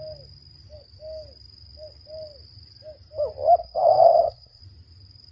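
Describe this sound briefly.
Spotted dove cooing.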